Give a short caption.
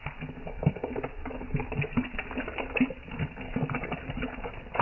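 A hot drink poured in a steady stream from a stainless steel flask into an enamel mug.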